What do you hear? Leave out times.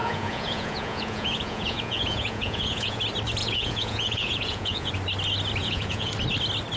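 A flock of baby chicks peeping continuously, many short high peeps overlapping, over a faint steady low hum.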